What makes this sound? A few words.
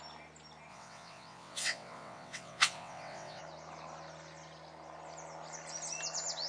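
bird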